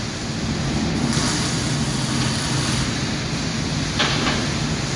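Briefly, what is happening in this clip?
Metalworking factory floor noise: a steady hiss and hum with frequent sharp metal clanks and knocks as steel parts are handled and struck.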